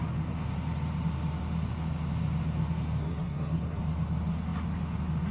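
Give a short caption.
Tata Hitachi crawler excavator's diesel engine running steadily under digging load, its bucket cutting into a dry, rocky hillside.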